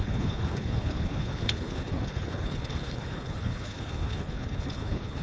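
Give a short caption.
Wind buffeting a phone's microphone on a moving bicycle: a steady low noise.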